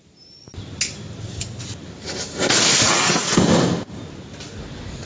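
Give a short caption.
Diwali firecracker rocket fired from a cardboard model plane.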